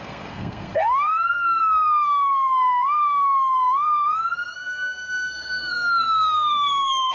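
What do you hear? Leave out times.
Fire truck sirens, one after another.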